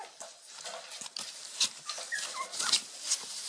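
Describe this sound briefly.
Cocker spaniel puppies playing and scuffling.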